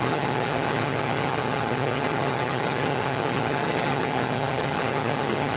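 Steady machine hum with a hiss underneath and a constant low tone, unchanging throughout.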